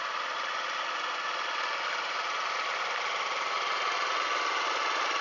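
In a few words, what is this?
scooter engine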